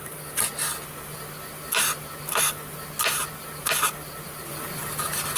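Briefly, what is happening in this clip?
Kitchen knife chopping a green bell pepper on a wooden cutting board.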